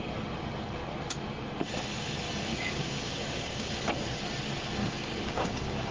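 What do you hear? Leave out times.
Inside a Karosa C954E intercity bus, its diesel engine running steadily as the bus comes to a halt and idles at a stop.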